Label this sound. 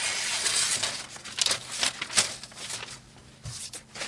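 paper slicing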